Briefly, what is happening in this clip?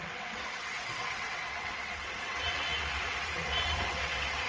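Auto-rickshaw engine running and road noise heard from inside the moving auto-rickshaw.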